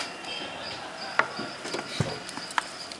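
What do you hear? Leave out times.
Scattered light clicks and taps from work on an amplifier circuit board, over an insect's steady high pulsing chirp.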